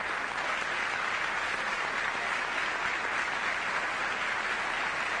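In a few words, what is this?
applause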